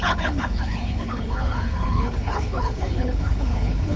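Women's voices chattering inside a bus cabin over the low, steady rumble of the bus's idling engine.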